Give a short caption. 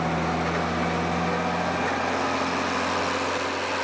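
An M35A2 military truck's multifuel diesel engine, with a forklift pushing it to bump-start it because the starter doesn't work.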